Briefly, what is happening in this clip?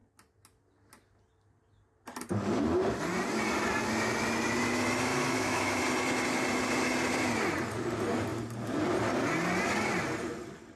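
Countertop blender motor blending a thick banana smoothie in three runs.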